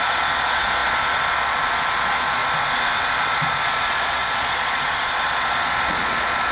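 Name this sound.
steam locomotive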